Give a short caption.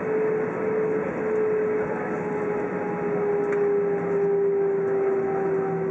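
Airbus A320 cabin noise from a seat over the wing as the airliner moves along the ground: steady engine and airflow noise with a prominent whine that slowly falls in pitch.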